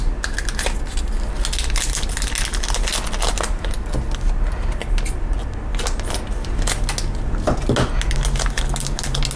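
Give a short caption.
Crinkling and crackling of a thin purple plastic blind-bag wrapper being torn open and scrunched in the hands.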